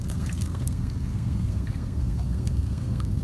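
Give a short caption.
Small lake waves lapping and splashing against shoreline rocks over a steady low rumble of wind.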